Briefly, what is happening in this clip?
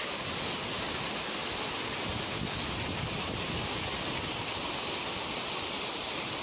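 Steady rush of water falling from a small garden waterfall down a rock wall, growing gradually louder, with a few brief low bumps.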